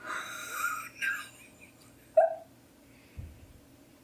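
A woman's breathy, whispered exclamation, then a single short, sharp vocal squeak as she starts to laugh. A soft low bump comes near the end.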